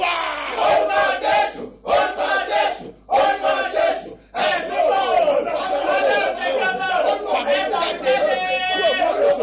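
A man praying aloud in loud, impassioned, shouted phrases, breaking off for brief pauses about one and a half, three and four seconds in.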